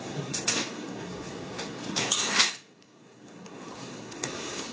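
A plate and a plastic cheese mould clinking and knocking as the mould is set down on the plate, with a few sharp clinks and the busiest clatter just before the sound cuts off abruptly about three seconds in, over a low steady hum.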